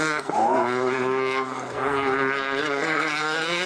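Rally car engine running hard at high revs as the car speeds along the stage. The pitch rises and falls as it comes on and off the throttle, with a brief drop about half a second in.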